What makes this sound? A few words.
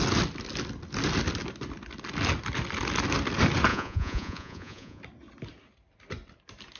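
plastic bag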